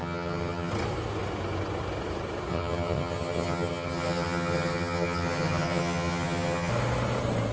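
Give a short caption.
Fendt Farmer 208F tractor's diesel engine idling steadily.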